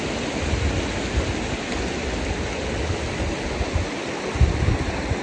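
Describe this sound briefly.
Steady rush of a shallow river running over stones and cobbles.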